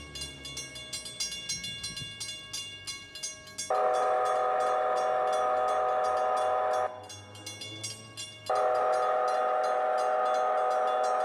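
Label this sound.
crossing horn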